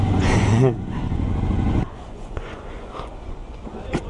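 Suzuki V-Strom 1050XT's V-twin engine running at low speed, with a laugh over it; about halfway through the sound drops suddenly to a much quieter engine and street background.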